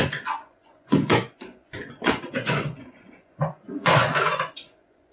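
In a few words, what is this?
sewing machine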